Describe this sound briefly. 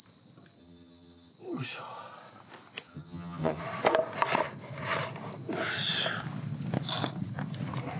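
Night insects chirring in a continuous high trill.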